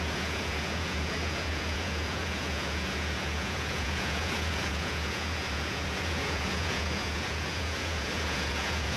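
Passenger ferry's engine running steadily with a deep pulsing drone, over the rush of propeller wash churning behind the stern.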